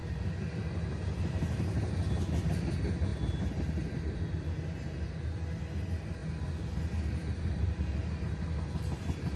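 Freight train of ethanol tank cars rolling past, steel wheels on the rails making a steady rumble.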